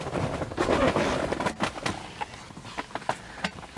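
Rustling and scattered light knocks from a handheld camera being moved around inside a minivan, with no steady tone or rhythm.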